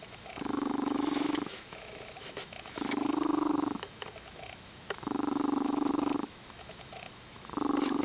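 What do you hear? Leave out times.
Lynx-point Siamese cat purring loudly.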